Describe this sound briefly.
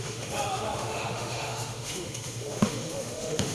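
Basketball bouncing on a concrete court.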